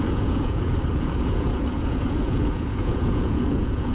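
Wind rushing over the microphone of a camera on a moving road bicycle: a steady, low rumbling rush, with tyre and road noise mixed in.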